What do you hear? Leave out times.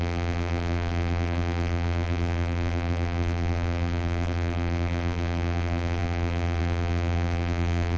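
Heavy engine driving the sand-unloading water pump, running steadily with a deep hum, under the rush of a strong water jet from the hose hitting wet sand.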